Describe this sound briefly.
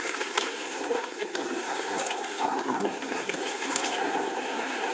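A mountain bike rolling fast down a dirt singletrack: steady tyre and trail noise with frequent small rattles and clacks from the bike over bumps and roots.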